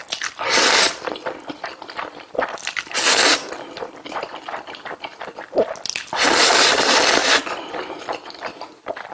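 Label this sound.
eating noodles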